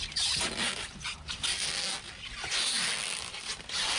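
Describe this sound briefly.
Clear plastic bag and white foam packing sheet crinkling and rustling in irregular bursts as a motorcycle saddlebag is pulled out of its wrapping.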